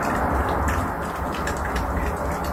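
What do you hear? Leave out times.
Red fox eating scraps off paving: faint scattered clicks and ticks of its mouth over a steady low hum.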